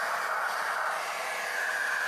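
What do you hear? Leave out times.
Vacuum cleaner running, sucking through a narrow crevice nozzle along the grooves of a window rail. The airflow's rushing note wavers up and down as the nozzle moves and presses against the rail.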